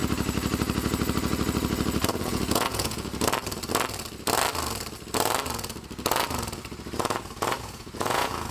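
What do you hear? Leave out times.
Metal clanking, clicking and scraping of spanners and steel exhaust parts while a motorcycle's chrome exhaust silencer is unbolted and pulled off.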